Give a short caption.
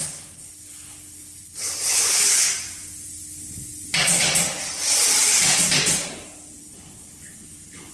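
Hissing noise in a factory workshop.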